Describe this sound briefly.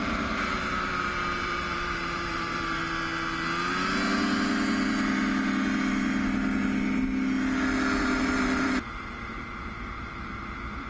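A paramotor trike's propeller engine runs steadily in flight.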